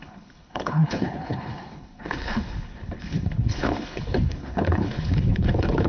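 Handling noise in a plastic fishing kayak: rustling and irregular knocks and clicks of gear against the hull as the angler reaches for gear on the side rail, loudest near the end.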